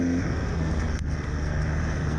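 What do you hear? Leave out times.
Enduro dirt bike engine under way, revving.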